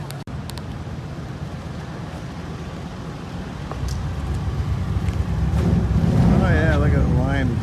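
Outdoor street background noise: a low rumble that builds up over the second half, with people's voices talking over it near the end.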